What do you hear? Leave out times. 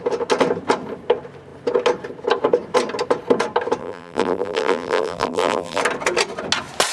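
Ratchet wrench clicking in repeated quick runs of strokes as a fastener is turned.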